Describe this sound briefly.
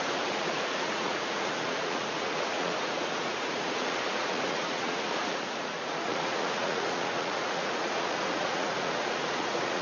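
Rain-swollen creek in flood, its fast water rushing over rocks in a loud, steady roar.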